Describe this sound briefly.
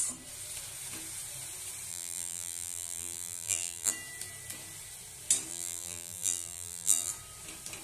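Grated bottle gourd sizzling in a metal kadai while a spatula stirs it, scraping and knocking against the pan in bursts, with a steady sizzle in between.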